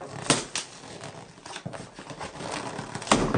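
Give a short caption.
Unboxing noises: a cardboard box being opened and plastic-wrapped vacuum cleaner parts rustling and crinkling, with many scattered knocks and clicks as the parts and hose are lifted out.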